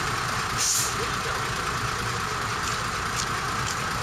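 Steady idling rumble of parked diesel trucks. A short, sharp hiss of air sounds about a second in, and a few faint ticks come later.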